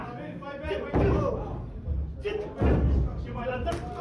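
Two heavy thuds of impacts in a pro wrestling ring, about a second and a half apart, the loudest sounds here, with voices shouting around them.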